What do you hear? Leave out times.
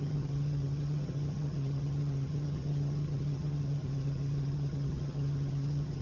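Helicopter in flight: a steady, loud drone of rotor and engine with a strong low hum.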